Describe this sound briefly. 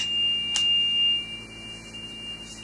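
A metal chime struck with a wooden mallet gives a faint, high, long-held ringing tone that slowly dies away.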